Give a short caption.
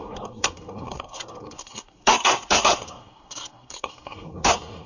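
Grand Power X-Calibur pistol firing rapidly through an IPSC course of fire: dozens of loud shots, mostly in quick pairs (double taps), with short pauses between strings as the shooter moves from port to port.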